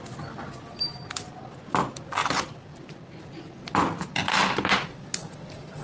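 Adhesive tape pulled off the roll and cut with scissors: sharp clicks and short ripping noises in two bunches, one about one and a half seconds in and a louder one about four seconds in.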